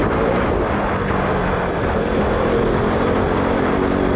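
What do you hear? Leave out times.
KTM RC 200's single-cylinder engine running under way, its note rising and falling with the throttle, over steady wind rumble on the camera microphone.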